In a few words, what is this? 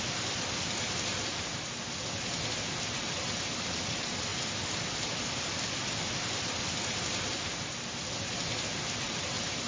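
rain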